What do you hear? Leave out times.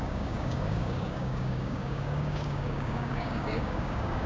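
City street noise.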